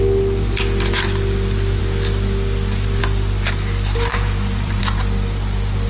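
Light, sharp clicks and taps, about seven in all, from a cardboard makeup-brush box being handled and prodded while looking for the way to open it, with the sharpest click a little past the middle. A faint steady hum lies underneath.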